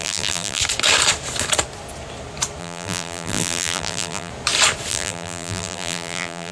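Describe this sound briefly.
Hands handling trading card packs and cards: foil card-pack wrappers tearing and crinkling and cards sliding and tapping. The result is scattered light clicks.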